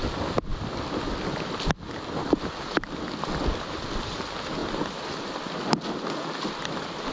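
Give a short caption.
Steady rushing noise on a handheld camera's microphone carried on foot.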